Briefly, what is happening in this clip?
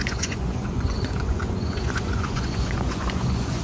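Insects in grassland: a steady high-pitched insect drone.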